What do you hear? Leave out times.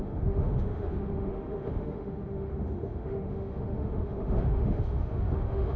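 Wind buffeting the microphone on open water.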